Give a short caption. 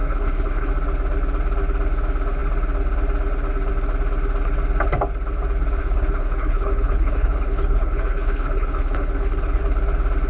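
A boat's engine running steadily, with a few light clicks over it.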